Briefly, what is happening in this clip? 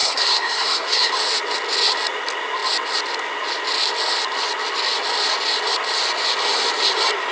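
Flexible metal pen nib scratching across paper, drawing one quick looping stroke after another with brief pauses.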